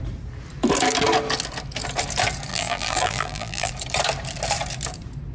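Metal door hardware being worked: a sharp clunk about a second in, then a run of irregular clicks and rattles that stops a little after five seconds, consistent with a push-bar (panic bar) door latch and the door being handled.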